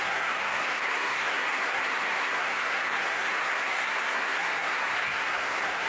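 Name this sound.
audience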